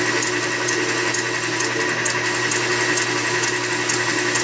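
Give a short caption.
Logan lathe running.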